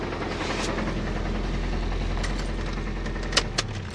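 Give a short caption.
ZMZ-402 four-cylinder carburettor engine idling, now running after an air leak past the valves was cured with new valve stem seals, with a crackling that the owner hears somewhere.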